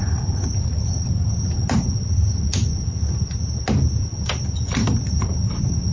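A few sharp clicks and light knocks of tools and parts being handled around the engine, spaced irregularly about a second apart, over a faint steady high-pitched whine.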